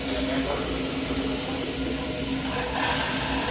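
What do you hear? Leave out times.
Steam hissing and rushing out at the side of Wee Georgie Wood, a small John Fowler & Co. steam locomotive, with a steady low hum beneath.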